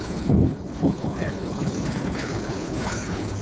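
Automated side-loader garbage truck's engine and hydraulics running as its grabber arm dumps a wheeled cart and lowers it back down, with a few loud thumps about half a second in as the cart bangs at the top of the lift.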